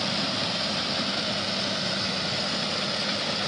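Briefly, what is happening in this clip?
Caterpillar D6T crawler dozer's diesel engine running steadily as the dozer tracks through floodwater, over a constant rushing noise from the churned water.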